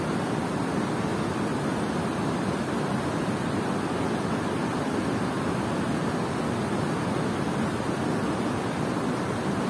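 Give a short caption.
Steady rush of water pouring over a dam spillway and churning in the fast river below it.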